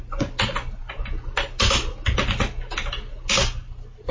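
Typing on a computer keyboard: irregular key clicks, with two louder keystrokes about two seconds and three and a half seconds in.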